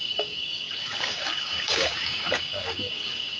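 Steady high-pitched chorus of crickets, with a few faint clicks and one sharp loud click about one and a half seconds in.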